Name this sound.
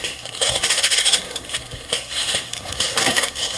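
airsoft gun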